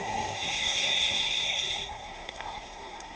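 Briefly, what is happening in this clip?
Scuba diver breathing through a regulator underwater: a short hissing inhalation alternates with a longer, louder rush of bubbling exhalation, a few breaths in turn.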